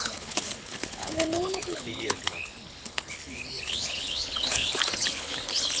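A freshly caught small fish flopping on dry sandy ground, a string of quick slaps and taps, with birds chirping over it for a while after the middle.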